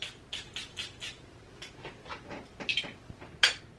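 A glass perfume atomizer bottle sprayed again and again onto the neck: a series of short hissing spritzes with small handling clicks, the sharpest one near the end.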